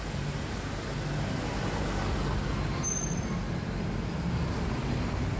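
Street traffic: a motor vehicle running close by, a steady low rumble, with a few brief high-pitched squeals about three seconds in.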